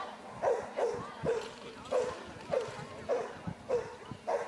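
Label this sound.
dog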